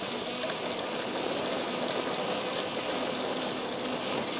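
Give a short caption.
A steady, loud mechanical hum or buzz with a clear pitch, like a small motor running.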